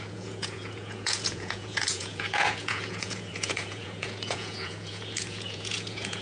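Small clear plastic box of earring findings being handled and worked open by hand, with scattered small plastic clicks and crinkles, the loudest about two and a half seconds in.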